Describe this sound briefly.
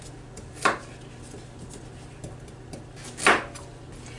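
Kitchen knife cutting through carrots on a cutting board: a few separate sharp chops.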